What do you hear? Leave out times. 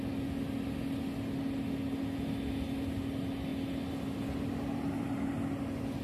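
Engine of a tilt-bed delivery truck carrying a shed, running steadily.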